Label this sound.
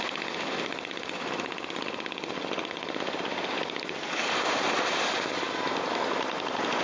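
waves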